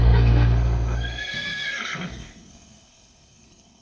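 A digger's engine running steadily until it drops away about one and a half seconds in, overlapped by a single horse whinny lasting about a second; after that only faint background.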